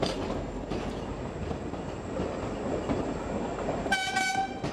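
Train running on rails: a steady rumble of the wheels with a few sharp clacks, and a short blast of the train's horn about four seconds in.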